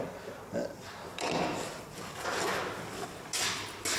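Three sharp knocks of a cordless drill and timber being handled and set down on a wooden workbench, about a second and a half, three and a half and four seconds in, with faint rustling between.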